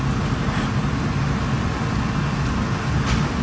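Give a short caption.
Steady low rumble of restaurant background noise.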